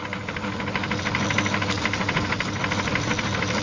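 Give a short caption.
Metal lathe running with a steady motor hum while turning brass connecting-rod bearing blocks held in a four-jaw chuck. The level shifts a few times.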